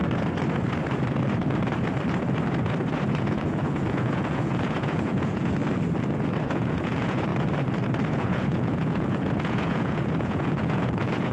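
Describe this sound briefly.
Steady wind noise rushing over the microphone of a camera on a motorcycle moving at road speed, with the bike's running noise underneath.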